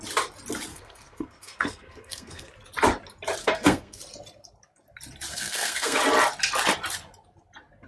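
Clear plastic wrapping on a PC radiator crinkling and rustling as it is handled, with scattered light clicks and knocks of the radiator against the case. The longest stretch of rustling comes about two-thirds of the way through.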